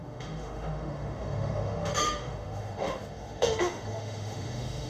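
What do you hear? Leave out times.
Small metal parts clinking.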